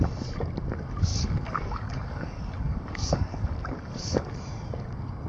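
Wind on the microphone and choppy water lapping against a small boat's hull, with scattered small ticks and a few brief splashy hisses.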